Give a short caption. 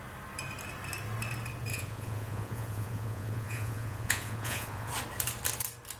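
Handheld hot wire cutter being run along a wooden template through a foam block: scattered clicks, taps and light scraping.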